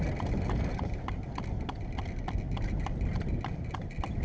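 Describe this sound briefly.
A horse's hooves clip-clopping steadily on a paved road as it pulls a cart, with the rattle of the cart underneath.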